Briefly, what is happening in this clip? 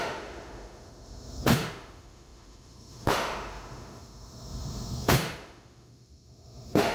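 A consumer firework firing repeatedly.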